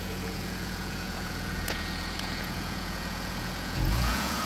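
Honda Accord's F22 2.2-litre four-cylinder engine idling steadily, then revved briefly near the end.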